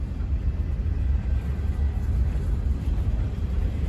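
Empty coal cars of a long freight train rolling past: a steady low rumble of steel wheels on rail.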